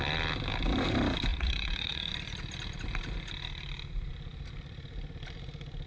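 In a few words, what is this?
ATV engine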